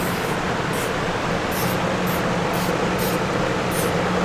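Short hisses of an aerosol spray-paint can, about seven quick bursts as letters are sprayed on, over the steady hum and drone of a large exhaust fan.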